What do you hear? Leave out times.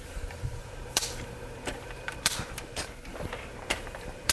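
Handling of a softbox on a studio light stand as it is swung into position.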